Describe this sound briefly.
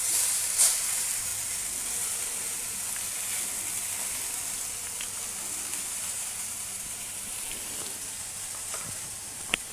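Spice-coated brinjal slices shallow-frying in a little oil in a nonstick pan.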